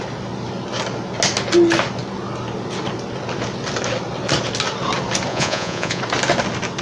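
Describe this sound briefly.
Irregular light clicks and taps with faint rustling, from hands handling plastic toy packaging and a fashion doll.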